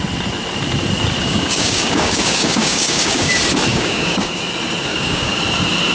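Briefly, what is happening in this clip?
London Overground electric train running slowly past at close range, its wheels clicking over the rail joints beneath a low rumble.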